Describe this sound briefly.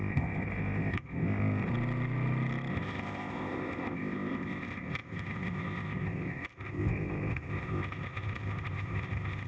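Honda CRF1000L Africa Twin's parallel-twin engine running under way. The note rises and falls with the throttle and drops off briefly several times.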